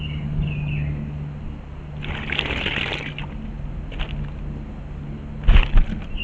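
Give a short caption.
A bird bathing in a shallow pool, with bursts of splashing as it flutters its wings in the water and short bird chirps in between.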